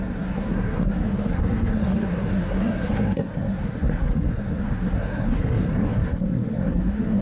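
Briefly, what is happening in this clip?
Steady wind and road noise on a bicycle-mounted action camera's microphone while riding at about 23 mph in a bike-race bunch.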